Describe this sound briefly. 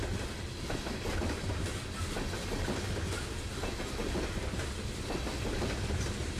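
Loud, steady passing of a CSX coal train's steel hopper cars close by: rumble of steel wheels on the rails, with repeated clicks as the wheels cross rail joints.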